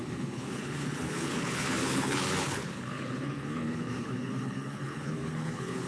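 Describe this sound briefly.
A pack of air-cooled single-cylinder pit bikes with 140–160 cc engines revving hard as they pull away from a race start and run past.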